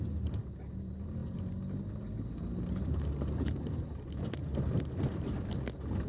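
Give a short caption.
A car driving over a rough dirt forest track: a steady low rumble of engine and tyres, with scattered knocks and rattles as it goes over the bumps.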